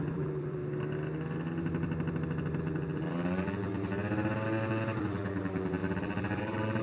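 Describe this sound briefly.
Sachs Speedjet RS moped-class scooter engine running at low riding speed. Its pitch sags slightly.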